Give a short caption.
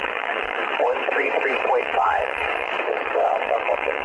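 Shortwave aeronautical radio heard through an Icom IC-R30 in upper sideband: steady static hiss with faint, garbled voices of air traffic fading in and out.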